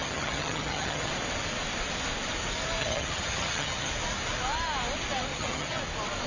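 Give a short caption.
Heavy sea waves surging over a rock shelf and flooding a natural rock pool, seawater rushing in and pouring back off the ledges in a steady roar of surf. Wind buffets the microphone.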